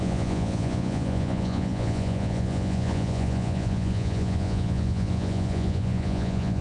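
Steady roar of a high-flame gas wok burner under a wok, with a steady low hum beneath it.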